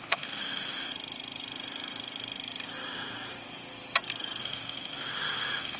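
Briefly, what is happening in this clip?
A steady high-pitched trilling chorus of wild animal calls from a wet streamside.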